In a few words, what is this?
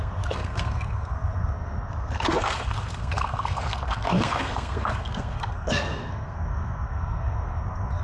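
fish splashing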